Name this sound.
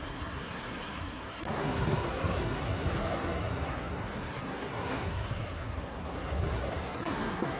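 ocean waves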